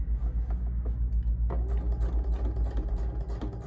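Computerized sewing machine running a long basting stitch with the zipper foot: a fast, even clicking of the needle mechanism, with a steady motor hum joining in a little under two seconds in.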